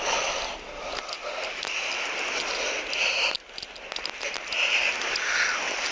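Crackling, scraping handling noise with scattered sharp clicks, from the camera microphone being rubbed and jostled as it is moved about; it drops off abruptly just past halfway and then picks up again.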